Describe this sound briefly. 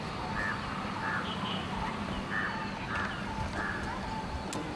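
Birds calling outdoors, a series of five short harsh calls over steady background noise.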